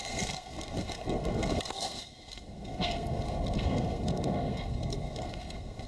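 Rumbling handling noise from a camera carried on the move, with irregular knocks and a sharp double click about two seconds in.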